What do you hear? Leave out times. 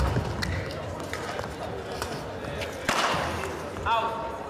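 Sports hall ambience between badminton points.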